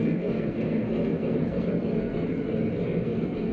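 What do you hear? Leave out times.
O gauge Lionel train cars rolling past on the track: a steady rumble of wheels on the rails.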